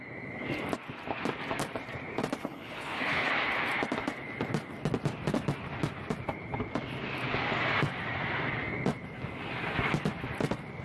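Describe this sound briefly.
Fireworks display.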